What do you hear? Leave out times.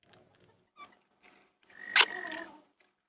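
Clear packing tape being pulled off the roll and wound around a leg.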